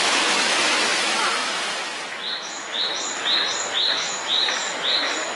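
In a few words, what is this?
stream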